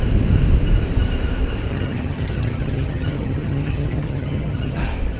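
Wind buffeting and road rumble on a bike-mounted camera's microphone while riding a mountain bike on a paved road. The rumble is loud and heavy and eases a little about one and a half seconds in.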